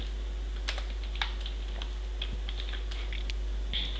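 Computer keyboard being typed on: faint, irregular keystroke clicks over a steady low electrical hum.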